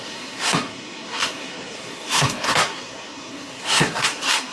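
Dash Safe Slice Mandoline being worked by hand, its plastic handle and blade carriage chopping through onion with about seven sharp, irregular clacks.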